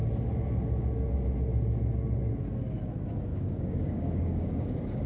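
EMD FP7 diesel locomotives passing slowly on the adjacent track, a loud steady low engine hum. The hum changes about two and a half seconds in as the first unit's engine moves past.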